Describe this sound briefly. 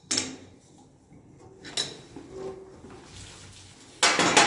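Irregular metallic clicks, clinks and knocks of chrome angle-valve fittings and a hand tool being handled as the valves and braided flexible hoses are fitted.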